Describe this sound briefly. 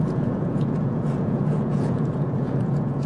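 Steady in-flight cabin noise of an Airbus A380 airliner, with light rustling and scraping as a small amenity kit is opened and handled.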